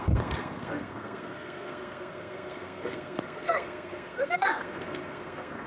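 A single heavy thump a moment in, then steady open-air background noise broken by a few short vocal cries near the middle.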